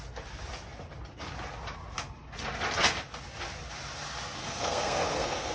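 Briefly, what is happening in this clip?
Sticker sheet being handled, peeled and pressed onto a wall by hand.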